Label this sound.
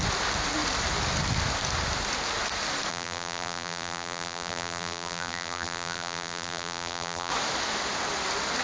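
background noise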